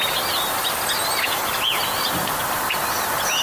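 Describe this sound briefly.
Several birds chirping and calling in short, scattered phrases over a steady background hiss.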